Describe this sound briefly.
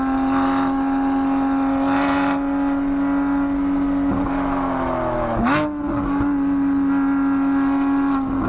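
Porsche 718 Cayman GT4's naturally aspirated 4.0-litre flat-six, modified for sound, running hard on track and heard from inside the cabin.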